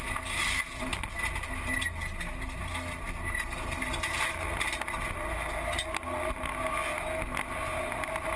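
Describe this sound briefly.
Engine and road noise inside a Subaru Impreza rally car's cabin, driven hard on a special stage. The engine sound is loud and steady.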